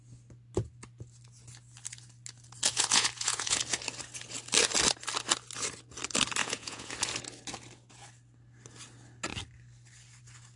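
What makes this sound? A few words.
card pack wrapper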